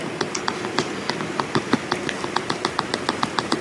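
Chunky glitter being poured from a bag into a clear ornament: a faint, rapid, irregular patter of small ticks, about nine a second, as the flakes hit the inside of the ornament.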